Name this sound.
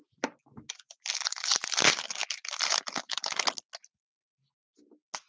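foil wrapper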